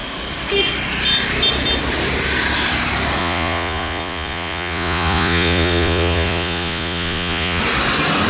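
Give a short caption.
Road traffic on a busy town street: motorbikes, cars and a small delivery truck passing.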